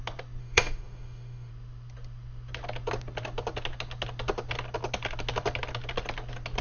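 Typing on a computer keyboard: a few keystrokes, a pause of about two seconds, then a quick run of keystrokes, over a steady low hum.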